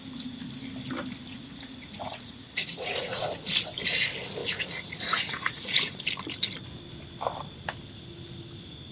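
Water from a small tap running and splashing onto vegetables in a plastic basin, with small knocks and rubbing as they are rinsed by hand. The splashing is loudest from about two and a half to six and a half seconds in, then eases to a few clicks.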